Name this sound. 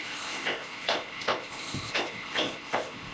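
wood lathe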